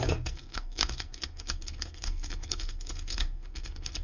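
A city rake rocked and raked through the pin tumblers of a laminated steel padlock under light tension: rapid, irregular small metal clicks and scrapes as the rake skips over the security pins.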